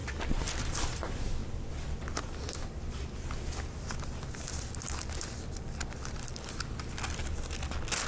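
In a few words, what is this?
book pages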